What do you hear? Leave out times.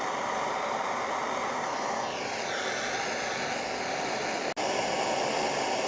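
Handheld gas torch burning with a steady hiss, its tone shifting a few times.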